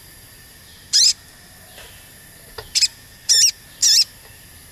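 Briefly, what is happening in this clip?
Olive-backed sunbird (sogon) singing its high, sharp 'cuit cuit' chirps.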